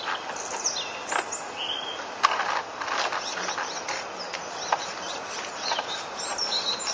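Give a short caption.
Ultima DB RC buggy's Ezrun 8.5T brushless motor whining, its pitch rising and falling with throttle.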